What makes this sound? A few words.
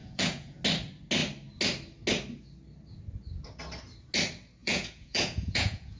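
hammer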